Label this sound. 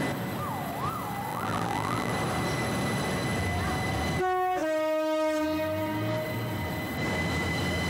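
train horn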